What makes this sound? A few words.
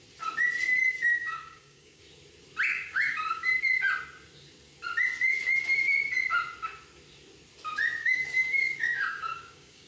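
cockatiel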